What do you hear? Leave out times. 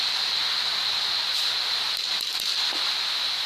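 Airsoft gunfire.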